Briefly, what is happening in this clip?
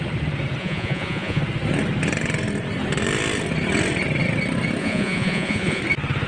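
Traffic in a jam: steady low engine rumble from idling trucks, cars and motorcycles.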